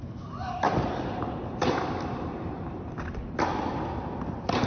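Tennis rackets striking the ball in a rally: four sharp hits, alternately fainter and louder, each echoing around a large indoor hall.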